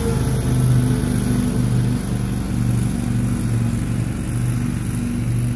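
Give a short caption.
Grasshopper Model 612 riding mower's engine running steadily while mowing, its level rising and falling a little.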